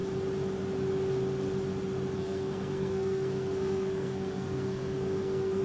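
BKN-S82 soft-serve ice cream machine running with a steady hum, one clear held tone over a lower drone, while it dispenses ice cream continuously. The machine has two compressors and two beater motors.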